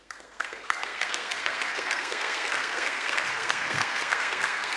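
Audience applauding. A few claps come in first, then within about a second it fills out into steady, dense applause.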